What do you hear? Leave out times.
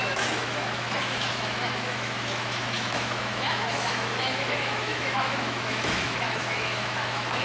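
Indistinct talking voices over a steady low hum.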